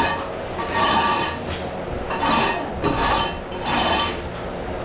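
Rhythmic rasping, scraping strokes, five of them about a second apart, each well under a second long.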